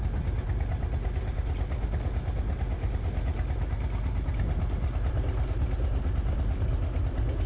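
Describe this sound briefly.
An engine on board a fishing boat running steadily at an even speed: a loud, low, unchanging drone.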